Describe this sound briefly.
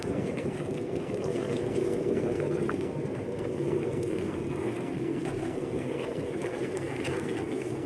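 Steady low rumble of background noise.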